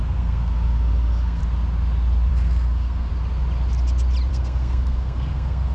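Wind buffeting the microphone as a steady low rumble, with a few faint light clicks in the second half.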